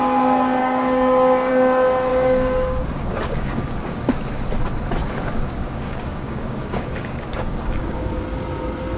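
A ship's horn sounds one long steady blast that cuts off about two seconds in, followed by wind and water noise with scattered knocks. Near the end the low engine of a heavy military truck runs.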